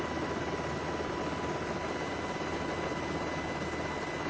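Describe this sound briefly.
Helicopter in flight, heard from on board: a steady loud rotor and turbine noise with a constant high whine.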